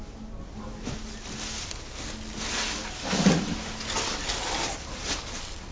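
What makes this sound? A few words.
paper rustling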